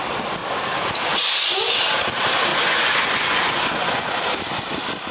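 Road and wind noise of a moving car heard from inside the cabin, with a sudden loud hiss about one and a half seconds in that lasts under a second.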